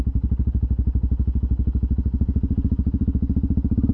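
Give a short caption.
Yamaha XT660R's single-cylinder four-stroke engine thumping steadily through an aftermarket LeoVince exhaust while riding.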